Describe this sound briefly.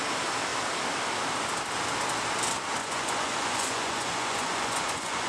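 A Metro-North electric multiple-unit commuter train rolling past with a steady rush of wheels on rail.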